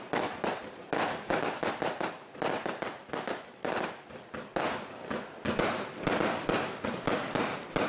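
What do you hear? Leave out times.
Gargantuan multi-shot fireworks barrage cake firing in rapid succession.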